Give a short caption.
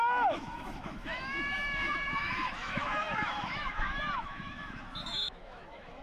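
Many overlapping shouting voices of players, coaches and onlookers at a football game, with no clear words.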